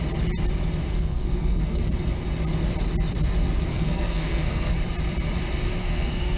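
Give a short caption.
A steady low mechanical drone throughout.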